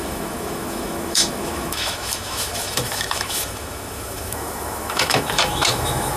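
Clicks from the controls of a DJ turntable and mixer in a quiet room with a low electrical hum: one sharp click a little over half a second in, then a quick run of four or five clicks near the end.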